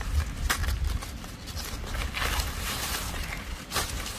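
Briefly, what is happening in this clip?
Irregular rustles, scrapes and light knocks of handling or movement, over a steady low rumble.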